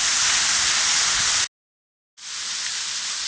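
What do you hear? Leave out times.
Waterfall pouring down rock and splashing onto boulders close by: a steady rushing hiss of falling water and spray.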